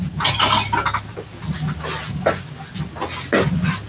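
Near-quiet room with a few faint, scattered clicks and taps, the sharpest about three and a half seconds in, over a faint steady low hum.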